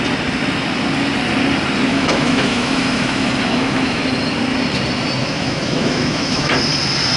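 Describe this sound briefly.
Engines running steadily, with a low hum and a high, steady whine, and four sharp clicks spread through the sound.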